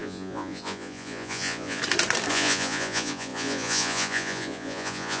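Plastic packaging crinkling and clicking as Swiss cheese slices are pulled from it off-camera.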